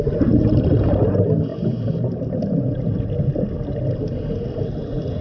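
Underwater noise recorded below the surface: a dense, steady rumble and rush of water.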